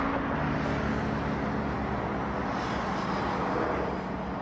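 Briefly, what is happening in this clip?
Motorway traffic passing.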